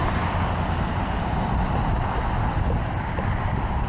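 Steady rumble of traffic on a nearby highway, mixed with wind on the microphone.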